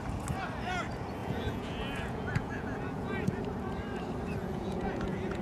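Scattered shouts and calls from players and onlookers at an outdoor soccer game over a steady low background noise, with a sharp knock about three seconds in.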